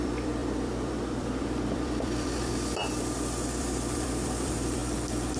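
Glass coffee carafe being handled over a ceramic mug, with one sharp glass clink about halfway through and a few faint ticks, over a steady low hum.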